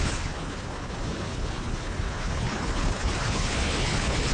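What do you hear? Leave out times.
Steady roar of a tall waterfall plunging into its plunge pool.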